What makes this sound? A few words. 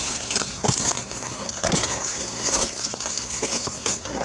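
footsteps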